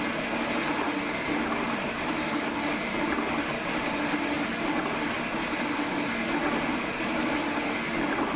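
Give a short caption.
G&E metal shaper with a shear tool taking a pass across an aluminium plate.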